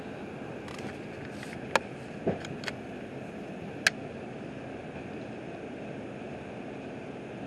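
An R142 subway car running along the track, heard from inside the car as a steady noise. A few sharp clicks and a clank come about two to three seconds in, and one more sharp click about four seconds in.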